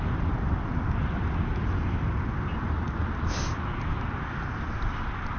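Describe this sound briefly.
Wind buffeting the camera microphone.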